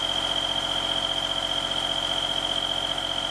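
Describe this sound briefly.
Deutz diesel engine of a 2006 JLG 450AJ articulating boom lift running steadily while the boom and platform are operated. A steady high-pitched alarm tone from the lift sounds over it.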